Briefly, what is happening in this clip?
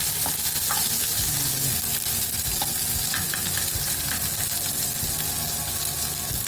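Chopped garlic and onions sizzling in hot oil in a pot, with a steady hiss, stirred with a spoon that clicks and scrapes against the pot now and then.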